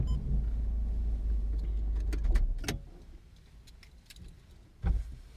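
Car engine idling with a low rumble, switched off about three seconds in. Then a few light clicks and keys jangling, and a knock near the end.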